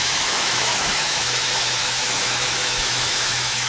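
Dyson Supersonic hair dryer blowing steadily: an even rush of air with a low steady hum under it.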